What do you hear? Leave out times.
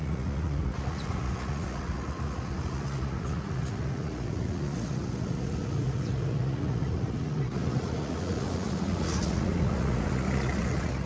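Street traffic: a steady rumble of vehicle engines running close by, its low hum shifting as vehicles come and go.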